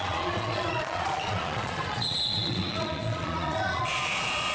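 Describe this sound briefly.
Gym din of voices and a basketball bouncing on a hardwood floor, cut through by two high whistle blasts.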